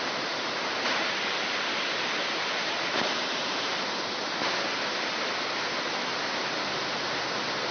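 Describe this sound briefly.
Mountain waterfall: water cascading down a rock face, a steady rushing noise.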